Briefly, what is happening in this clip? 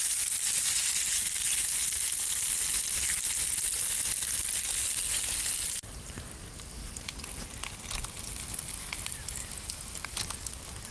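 Sausage slices frying in a small pan over a canister gas burner: a loud, steady sizzle.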